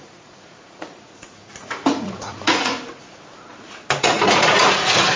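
A metal baking tray being slid into an oven, with a scraping rattle on the rails lasting about a second and a half, starting about four seconds in. It comes after a few small clicks and knocks.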